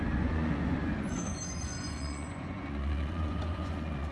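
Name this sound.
garbage truck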